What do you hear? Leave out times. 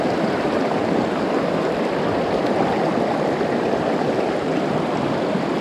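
Shallow mountain river rushing over rocks through a riffle: a steady, even rush of running water.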